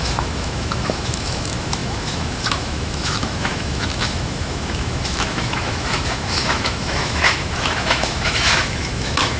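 A baby gnawing and sucking on a watermelon rind: faint, short mouth clicks and smacks that come more often in the second half, with one sharper click near the end.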